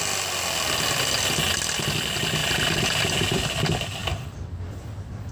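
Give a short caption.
Corded electric drill running at speed, spinning an old water-pump motor used as a makeshift generator.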